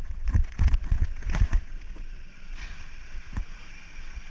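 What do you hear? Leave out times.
A rider sliding down a wet inflatable water slide into foam, heard through a waterproof action-camera housing.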